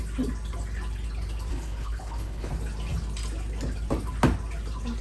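Soft liquid sounds of noodle soup being eaten from ceramic bowls, with chopsticks and spoons clicking against the bowls a few times in the second half.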